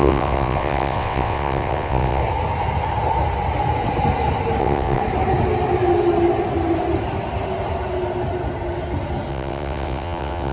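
Tokyo Waterfront Area Rapid Transit 70-000 series electric train rolling past along the platform as it slows. Its traction motors whine in two tones that slowly fall in pitch, over a steady wheel-on-rail rumble.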